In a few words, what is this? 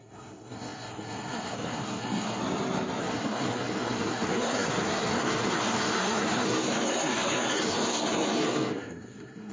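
fireworks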